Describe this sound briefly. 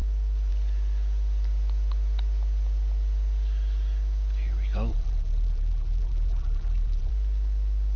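Steady low electrical mains hum with its evenly spaced overtones, filling the recording.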